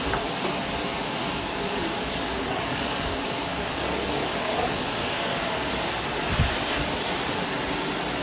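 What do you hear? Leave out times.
Canister vacuum cleaner running with a steady motor whine and rushing air.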